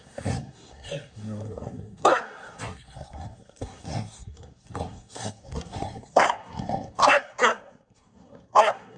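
English bulldog grumbling and growling low, then from about halfway barking in a run of short, sharp barks, roughly one every second or less.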